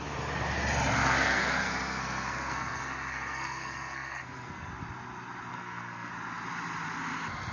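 A car passing on a highway, its tyre and engine noise swelling to a peak about a second in and then fading back to a steady low traffic hum.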